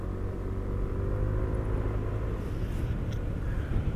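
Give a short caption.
Ride noise from a Yamaha NMAX 155 scooter on rough, uneven pavement: a steady low rumble of engine, tyres and wind.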